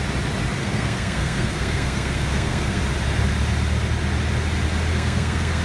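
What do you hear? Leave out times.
Cessna 172's piston engine and propeller droning steadily, heard inside the cockpit along with air rushing past, during the descent to land.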